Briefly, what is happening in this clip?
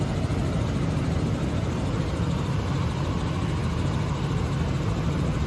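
Robinson R44 helicopter in flight, heard from inside the cabin.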